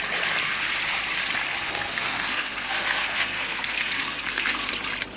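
Water poured steadily from a metal bowl onto fresh cow dung in a concrete inlet tank, the pour stopping shortly before the end. It is the dung being mixed with water into slurry for a biogas plant.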